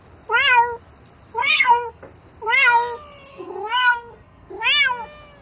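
A domestic cat meowing over and over, five calls about a second apart, each rising then falling in pitch: the insistent calling of a cat seeking a mate.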